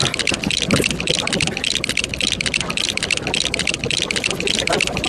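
MoYu Aoshi WRM 6x6 speedcube being turned fast, a rapid, continuous stream of plastic clicks and clacks from its layers snapping into place.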